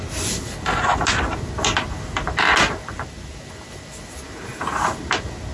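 Small plastic clicks and light taps as earbuds and a charging case are handled and set down on a wooden tabletop, with a little brief rustling between them. The loudest is a quick double click about two and a half seconds in.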